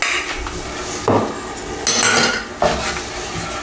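Diced carrots, onion and garlic being tipped into and stirred in a non-stick frying pan with a wooden spatula: several sharp knocks and scrapes of the utensils against the pan, a cluster of them about two seconds in, over a faint sizzle.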